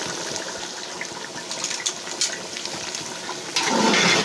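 Thick tomato stew bubbling at a boil in a pot: a steady sizzle with many small bubble pops. About three and a half seconds in, a louder rush of noise lasts about half a second.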